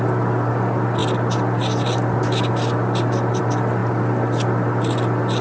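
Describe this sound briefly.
Washable felt-tip marker writing on a paper towel: short scratchy pen strokes in two quick runs with a brief pause between them, over a steady low hum.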